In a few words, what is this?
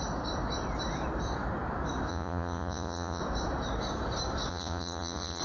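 bird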